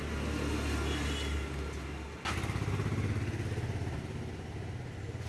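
An engine running steadily with a low hum. A single sharp metallic knock comes about two and a half seconds in, and the engine note shifts after it.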